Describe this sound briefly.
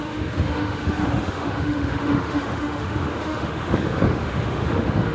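Wind rumbling on the microphone of a moving e-bike, with a steady hum from its electric motor underneath.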